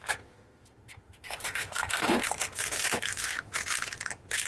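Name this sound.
packaging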